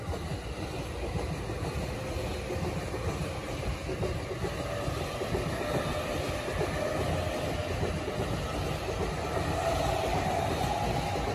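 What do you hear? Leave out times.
Electric commuter trains at a platform: an E217-series train rolls to a stop while a train on the next track runs past.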